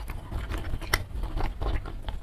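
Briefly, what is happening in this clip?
Close-miked chewing of food, with irregular crisp crunches and wet mouth clicks.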